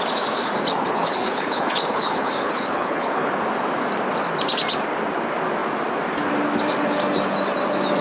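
Small birds chirping in quick high trills, in two runs with a pause between, over a steady background hiss, with a few sharp clicks in the middle.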